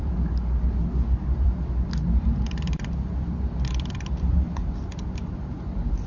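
Small hard-plastic parts of a bootleg Nendoroid figure clicking and grating against each other as the hair piece and face plate are pressed and turned onto the head. Scattered sharp clicks, with two bursts of fast ratchet-like clicking about two and a half and three and a half seconds in. A single chime note starts near the end.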